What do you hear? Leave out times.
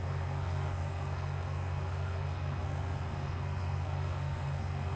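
Steady low hum with a quick, regular pulsing in it, at an even level throughout.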